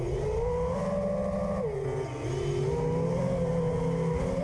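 FPV racing quadcopter's brushless motors and propellers whining, recorded by the onboard camera. The pitch sags briefly about two seconds in and climbs back as the throttle changes.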